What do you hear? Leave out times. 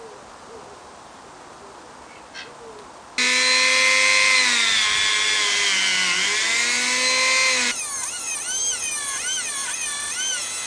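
Rotary tool fitted with a wire wheel brush, cleaning up a steel tie rod end shim.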